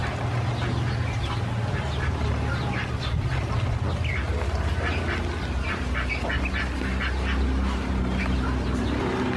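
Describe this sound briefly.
A group of ducklings peeping in many short, high calls while they feed, over a steady low rumble.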